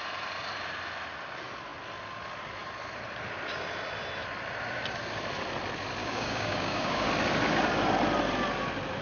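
Toyota Land Cruiser 3.0 turbodiesel driving up a deep-snow trail, its engine and tyres growing louder as it approaches and passes close about seven and a half seconds in, then easing off.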